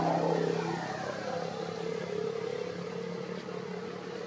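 A vehicle engine running steadily, louder and shifting in pitch during the first second, then holding an even hum.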